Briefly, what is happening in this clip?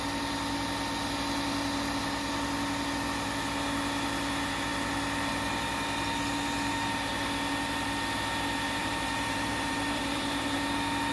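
Grapple truck's engine running steadily, a continuous droning hum, while its grapple crane lifts a bridge timber.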